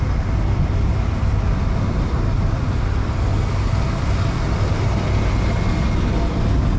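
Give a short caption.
Car running, a steady low rumble of engine and road noise heard from inside the car.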